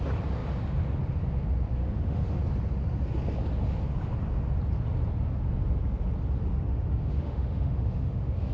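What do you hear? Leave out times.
Wind buffeting the microphone in a steady low rumble, with a faint steady hum underneath.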